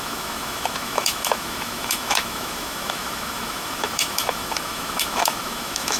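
Sharp hard-plastic clicks from a plastic star-projector shell being handled and turned, coming as four pairs of quick double clicks at uneven gaps, with a few fainter ticks between.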